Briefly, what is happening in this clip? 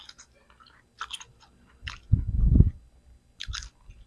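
Close-up crunchy biting and chewing of crisp mango slices, with sharp crunches scattered irregularly.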